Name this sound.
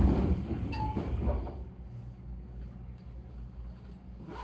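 train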